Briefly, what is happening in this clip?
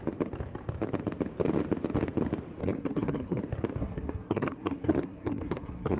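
Aerial fireworks going off in a rapid, continuous run of crackles and pops, with no pause between bursts.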